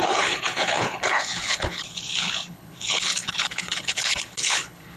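Box cutter scraping and slicing through the tape and cardboard of a parcel, with sharp clicks, then the crinkling rustle of plastic bubble wrap being handled.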